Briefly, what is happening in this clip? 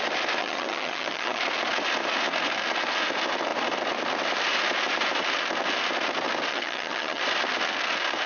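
Fireworks display.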